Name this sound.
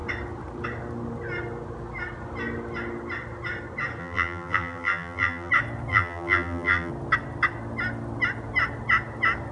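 turkey call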